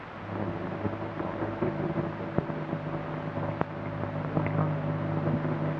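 A steady low hum with a few faint clicks and rustles as a metal duty-officer's gorget on a ribbon is handled and fastened at the neck.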